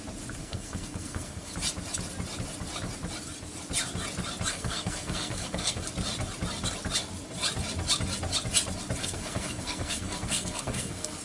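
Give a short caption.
Aogami carbon steel knife blade stroked back and forth on a soaked Kitayama 8000 finishing whetstone, a wet scraping with each pass.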